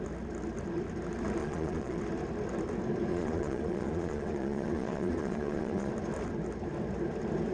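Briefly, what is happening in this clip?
Track bike riding at racing speed: a steady whir of tyres and chain, with wind rushing over the microphone.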